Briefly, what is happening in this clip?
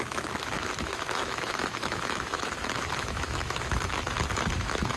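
Steady rain falling, a dense patter of drops with no voices.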